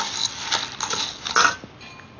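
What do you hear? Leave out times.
A perforated steel ladle stirring puffed rice in a steel plate.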